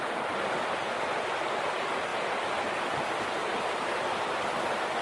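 Flowing water rushing steadily, with a single soft thump right at the end.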